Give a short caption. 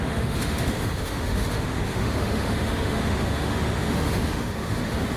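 Bus engine running and road noise heard from inside the cabin while it drives along, a steady loud low drone with no changes.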